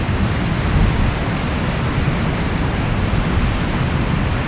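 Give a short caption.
Steady wind noise on the microphone, a rushing sound heaviest in the low end.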